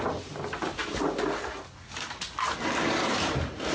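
Wooden chest of drawers being shifted and turned round on the floor: irregular scraping with a few knocks.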